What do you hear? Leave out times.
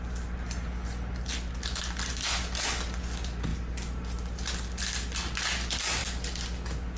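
Foil wrappers of Upper Deck SP Authentic Hockey packs crinkling in irregular bursts as the packs are picked up and handled, over a low steady hum.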